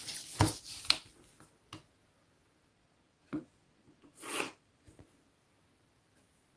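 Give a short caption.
Pencil and plastic set squares scratching and sliding on drawing paper.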